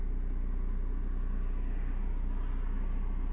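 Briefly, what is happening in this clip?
Volkswagen Passat's engine idling, heard from inside the cabin as a steady low rumble.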